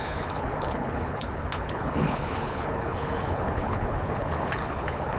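Steady machine hum and noise in a truck repair shop, with a few light clicks as a zip tie and wiring are handled on the frame rail.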